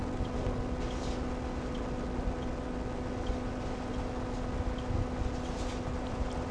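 Microlight trike's engine and propeller droning steadily at constant cruise pitch in flight, with wind rushing over the open cockpit's microphone.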